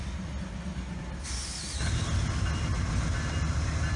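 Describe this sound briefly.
A diesel-hauled freight train of covered hopper cars rolling past.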